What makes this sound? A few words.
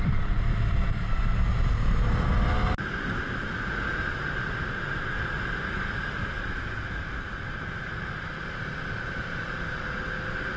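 wind noise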